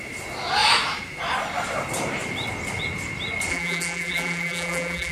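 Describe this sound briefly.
Two harsh macaw squawks.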